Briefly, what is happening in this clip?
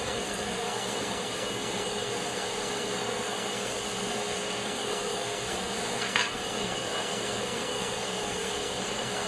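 Table saw starting up and running steadily with a constant whine while walnut boards are fed through the blade, with a few sharp knocks along the way.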